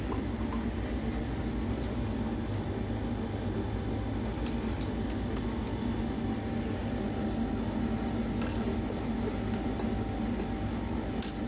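Outdoor unit of a split air conditioner running: compressor and condenser fan giving a steady mechanical hum, with a few faint ticks. The unit has just been charged with refrigerant and is under load.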